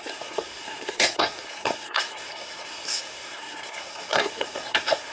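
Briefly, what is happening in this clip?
Handling noise from a switched-off Airthereal AH1000 ozone generator held in the hand.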